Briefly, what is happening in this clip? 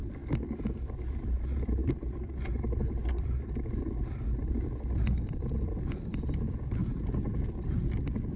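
Cyclocross bike being ridden hard over rough ground.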